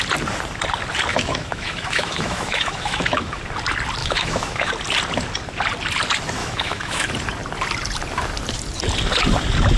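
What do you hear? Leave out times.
Kayak paddle strokes splashing and dripping in the water, many irregular strokes, over low wind rumble on the microphone.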